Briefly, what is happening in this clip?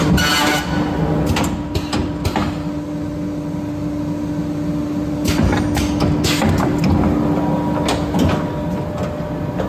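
Jud MR-720 single-clamp perfect binder running: a steady machine hum with a held tone, broken by clunks and clatters at intervals as its mechanism cycles.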